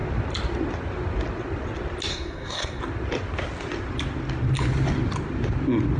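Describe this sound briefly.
A person chewing and biting raw yard-long beans, with sharp crisp crunches at irregular intervals.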